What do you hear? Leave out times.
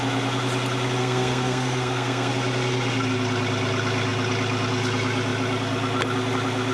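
2004 Nissan Xterra SE's V6 engine idling steadily, heard at the tailpipe.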